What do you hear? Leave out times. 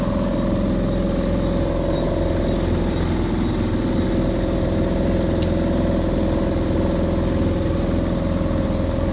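Mercury 2.5 hp outboard motor running steadily, pushing the jon boat along.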